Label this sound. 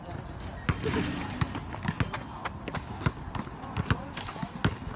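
basketball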